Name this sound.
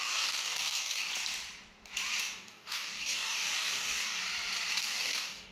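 RC car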